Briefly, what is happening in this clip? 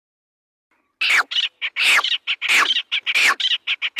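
Young grey francolin (teetar) chicks calling: a run of high, sharp chirps, many with a clear whistled note.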